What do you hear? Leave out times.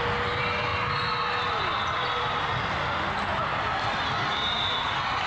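Indoor volleyball being played: balls being hit and bouncing on the courts, with short high shoe squeaks over a steady babble of voices in a large hall.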